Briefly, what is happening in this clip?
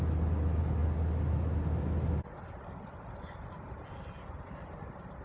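Airbus A321 cabin noise at cruise: a steady low drone from the engines and the airflow.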